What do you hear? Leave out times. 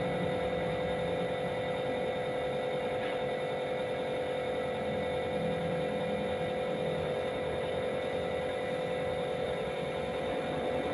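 Compressed-air spray gun hissing steadily as it sprays clear gloss melamine lacquer, over the constant hum and whine of the air compressor feeding it.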